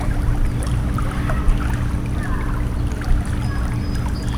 Sag Harbor Hills, Sag Harbor, NY, USA - Birds Water Machines
A garden, Sag Harbor Hills, Sag Harbor NY. Using Olympus LS12.
New York, United States of America, 18 July